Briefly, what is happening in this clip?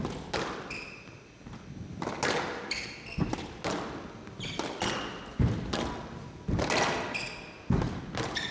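A squash rally.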